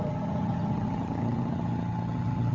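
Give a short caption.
Cummins L10 inline-six turbo diesel through 6-inch straight-pipe stacks, pulling up through the gears with the truck at 36,500 lb gross.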